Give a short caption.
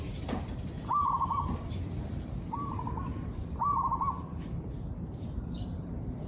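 Zebra dove cooing.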